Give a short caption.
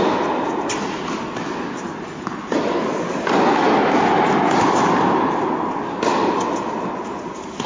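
Tennis balls being struck and bouncing in a large indoor tennis hall.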